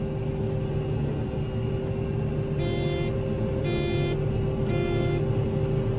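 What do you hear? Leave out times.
John Deere 9610 combine running steadily, heard from inside the cab.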